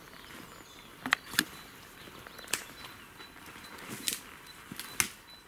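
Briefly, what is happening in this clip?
Footsteps through dry leaf litter and twigs.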